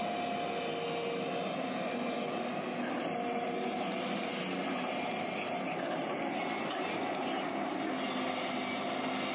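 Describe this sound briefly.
JCB tracked excavator's diesel engine and hydraulics running steadily as it digs sand, with a steady whine over the engine and a few brief knocks scattered through it.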